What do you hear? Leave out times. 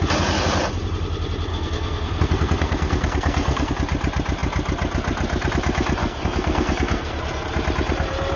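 Vintage tractor's diesel engine working hard under load as the tractor churns through deep mud, with a fast, even firing beat.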